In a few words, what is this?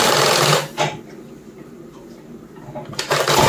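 sewing machine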